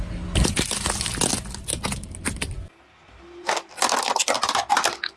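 Car tyre rolling over a bundle of plastic glue sticks, crushing them with several sharp cracks over a low rumble. After a short pause, a tyre presses down on a thin plastic tub of jelly, the tub and lid crackling and snapping as they give way.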